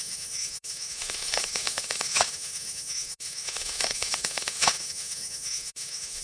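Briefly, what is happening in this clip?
A steady crackling scrape with repeated clicks, which cuts off suddenly. After a short burst and a moment of silence, a power tool's motor starts and whirs.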